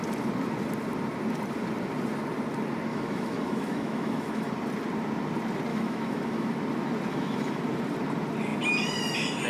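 A rooster crowing once near the end, over a steady background noise.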